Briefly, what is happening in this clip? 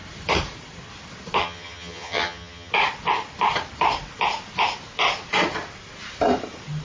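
Kitchen knife chopping on a cutting board, dicing salad ingredients into small cubes: irregular single strikes.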